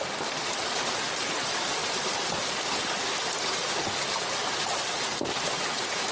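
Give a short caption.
Axe splitting firewood logs on a chopping block.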